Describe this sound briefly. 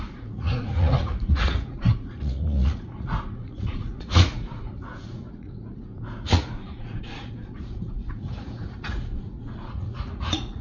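Two huskies play-wrestling: panting and short dog noises, with many sharp knocks and scuffles as they tussle on a couch.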